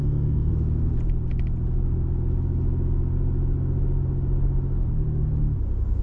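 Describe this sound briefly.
Car engine and road noise heard from inside the cabin while driving.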